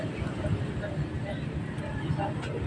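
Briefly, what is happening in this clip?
Steady workshop background rumble with faint small clicks as wires and connectors are handled.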